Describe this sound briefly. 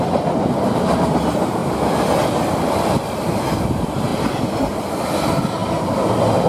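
Container freight train's wagons passing close by: a continuous loud rumble and clatter of wheels on the rails.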